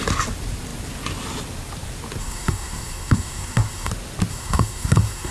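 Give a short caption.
Long fingernails tapping on a diving mask's lenses and frame: quick runs of light, sharp clicks.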